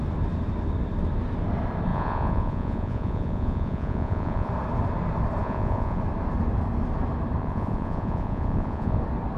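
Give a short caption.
Duewag/Kiepe B80D light-rail car running along the track, heard from on board.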